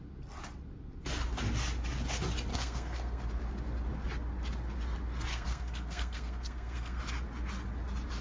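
Hands rubbing and smoothing the surface of a clay sculpture's head, a string of soft scrapes and rustles. A steady low hum starts about a second in, and a single thump comes near the end.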